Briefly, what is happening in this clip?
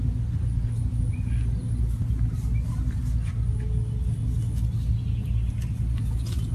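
A steady low hum with a thin high whine over it, and scattered faint peeps and rustles from two young chickens scuffling in grass.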